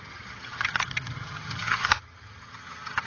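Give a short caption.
Jet ski engine running steadily while towing, its pitch stepping up and down a few times, under loud rushing and splashing of churned river water against the craft.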